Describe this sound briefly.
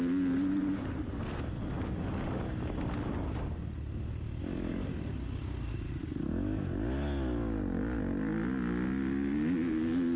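Motocross bike engine under hard throttle, revving up through the gears again and again, with short drops where the throttle is rolled off.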